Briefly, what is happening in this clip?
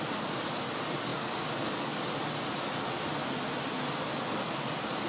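Siklawa waterfall, water pouring down a series of rock steps in a steady, even rush that does not change.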